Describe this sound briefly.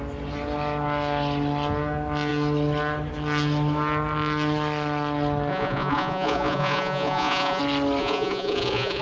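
Propeller-driven aerobatic plane performing overhead.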